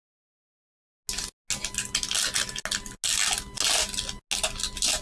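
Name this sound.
card pack wrapper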